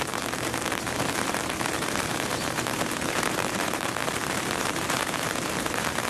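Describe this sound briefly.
Steady rain falling, a continuous hiss with a dense patter of drops hitting a hard surface.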